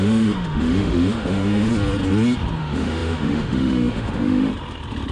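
2020 KTM 300xc TPI single-cylinder two-stroke engine revving up and down under short throttle blips while riding a trail, its pitch rising and falling several times. It drops to a lower, steadier note about four and a half seconds in.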